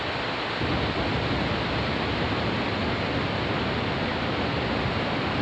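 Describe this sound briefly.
Caspian Sea surf.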